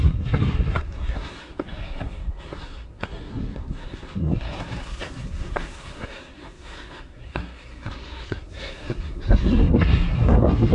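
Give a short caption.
A trail runner's heavy, labouring breathing and footsteps on a steep rocky climb, with loud surges of breath as he nears the top out of breath.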